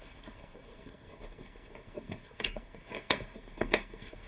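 Small Torx T9 screwdriver turning a screw out of a graphics card heatsink: faint scraping at first, then a few sharp metallic clicks in the second half.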